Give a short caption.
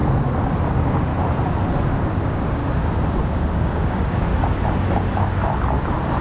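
Steady road traffic noise.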